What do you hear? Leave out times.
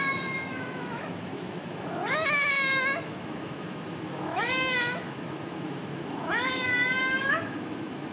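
Domestic cat meowing repeatedly.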